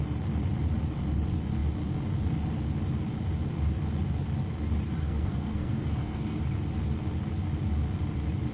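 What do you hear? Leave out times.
Steady low rumble with a faint hum, unchanging throughout.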